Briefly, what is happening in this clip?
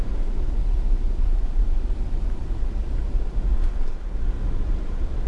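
Steady road noise heard inside a moving camper van's cabin: a constant low rumble of engine and tyres on wet asphalt.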